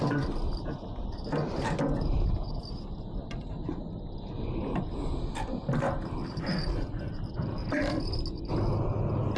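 Scattered knocks and rattles from handling a freshly landed gafftopsail catfish and a landing net on a dock's deck, a few sharp ones standing out. A steady high chirring of insects runs underneath.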